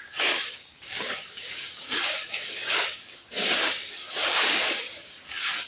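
Long-handled brooms sweeping dry fallen rubber-tree leaves across the ground, in repeated rustling strokes about one every second or less.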